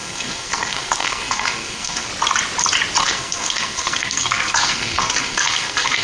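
A galgo (Spanish greyhound) eating from a small hand-held bowl: faint, irregular clicks of chewing and mouthing the food.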